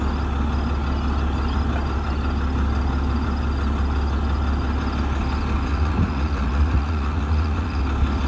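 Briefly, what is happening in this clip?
An engine idling steadily with a low hum.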